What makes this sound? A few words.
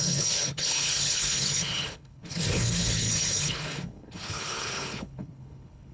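drill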